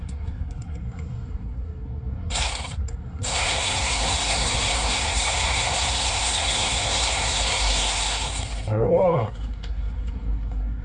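Cordless electric ratchet running while it backs out a spark plug on a Dodge Magnum engine. It gives a short burst about two and a half seconds in, then runs steadily for about five seconds and stops abruptly.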